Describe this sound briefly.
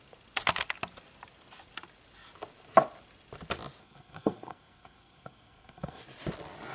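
Cardboard model-airplane box being handled by hand.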